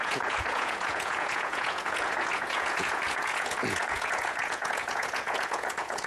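Audience applauding: dense, steady clapping from many hands, dying away at the end.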